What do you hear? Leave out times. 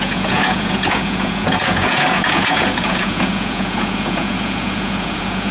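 JCB 3DX backhoe loader's diesel engine running steadily as the machine drives.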